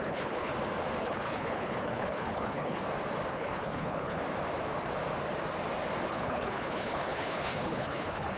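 Steady rushing of water and wind, even in level with no distinct events.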